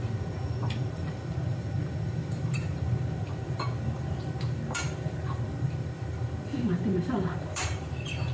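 A spoon clinking and scraping against plates while eating, in a few scattered sharp clinks, the loudest about five seconds in and near the end, over a steady low hum.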